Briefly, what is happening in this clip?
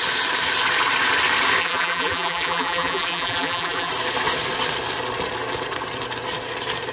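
Coconut milk sizzling loudly as it hits hot curry paste and coconut oil in a stainless steel pot, the hiss slowly dying down.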